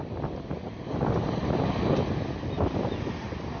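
Low, uneven rumble of city street and tram noise, with wind buffeting the microphone.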